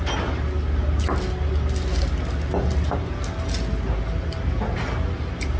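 A few light knocks and clinks of ceramic bowls and dishes being moved and set down on a wooden table, over a steady low hum.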